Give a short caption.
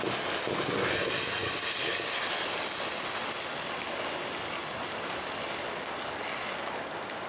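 Magnesium shavings burning fiercely in a galvanized steel bucket.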